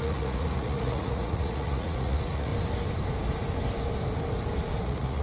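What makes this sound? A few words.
insects, jet engine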